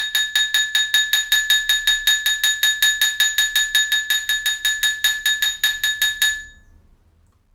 Sound effects > Other
Glass applause 22
applause, cling, clinging, FR-AV2, glass, individual, indoor, NT5, person, Rode, single, solo-crowd, stemware, Tascam, wine-glass, XY